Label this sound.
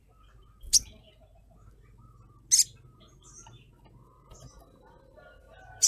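sunbird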